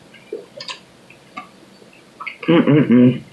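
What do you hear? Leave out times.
Small wet mouth clicks and smacks of someone chewing food close to the microphone.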